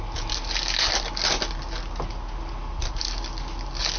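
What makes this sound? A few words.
card pack wrapper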